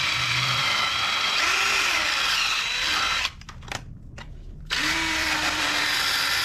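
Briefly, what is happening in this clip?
DeWalt 20V Max cordless drill spinning a small abrasive disc against sheet-metal firewall, grinding paint off to bare metal ready for welding.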